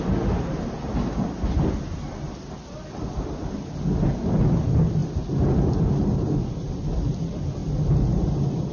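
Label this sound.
thunderstorm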